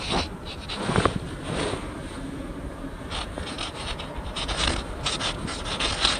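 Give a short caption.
Felt-tip permanent marker scratching across a rough wall in quick repeated strokes as a tag is written. First it is on cracked painted wall.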